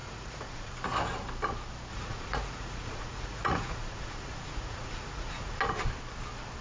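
A wooden spoon stirring fresh raspberries and sugar in a small metal saucepan on the stove, with irregular scrapes and knocks against the pot about once a second, as the berries start cooking down into a sauce.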